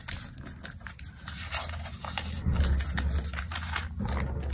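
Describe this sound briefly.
Origami paper rustling and crinkling as two folded paper units are slid together and a flap is folded in, with scattered small crackles and taps.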